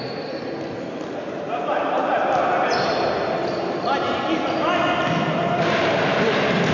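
Futsal play in a sports hall: shoes squeaking on the court floor and the ball being kicked, with shouting voices that grow louder from about one and a half seconds in as the attack nears the goal.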